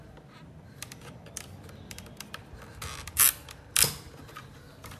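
Small screwdriver prying at the plastic locks of an XUV500 side-mirror indicator lamp housing: light plastic clicks and scrapes, a short scraping rasp about three seconds in, then one sharp plastic click about four seconds in as a lock releases.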